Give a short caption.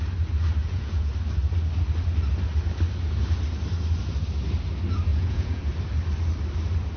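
Freight train of covered hopper cars rolling past close by: a steady low rumble of wheels on rail, with scattered clicks.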